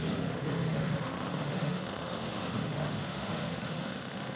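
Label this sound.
garden tractor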